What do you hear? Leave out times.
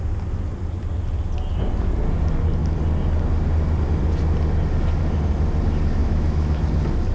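A McKinna 65 motor yacht's inboard diesel engines running at low speed during close manoeuvring.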